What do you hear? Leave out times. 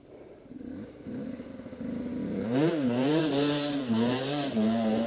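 Dirt bike engine revving, its pitch rising and falling with the throttle.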